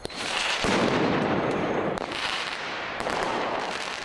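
Several sharp explosive bangs, like firecrackers or stun grenades, going off a second or so apart over a steady noisy roar of a street clash between protesters and riot police.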